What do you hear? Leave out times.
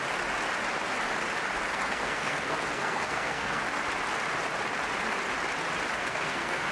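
Concert-hall audience applauding steadily, a dense even clapping that holds without letting up.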